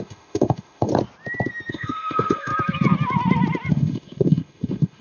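Przewalski's horses galloping, their hooves thudding in a quick, uneven patter. About one and a half seconds in, one horse gives a long, wavering whinny that lasts around two and a half seconds.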